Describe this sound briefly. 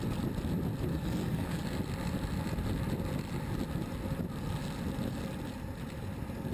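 Wind rushing over the microphone of a road bike riding downhill at speed.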